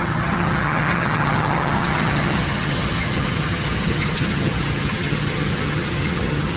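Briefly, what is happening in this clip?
John Deere 7830 tractor's six-cylinder diesel running steadily under load as it pulls a Krone Swadro rotary rake through cut grass.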